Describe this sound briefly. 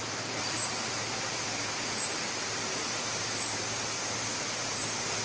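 Steady, loud hiss and low hum of a textile mill hall with its machines running and overhead high-pressure humidifier nozzles spraying fog.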